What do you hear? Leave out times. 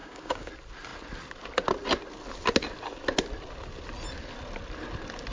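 Rockrider XC900 mountain bike ridden over a rough forest trail.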